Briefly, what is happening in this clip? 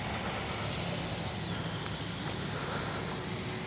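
Electric ducted-fan whine from a Freewing Mirage 2000 RC jet's 80 mm, 12-blade fan in flight. The high whine steps up and down in pitch as the throttle changes.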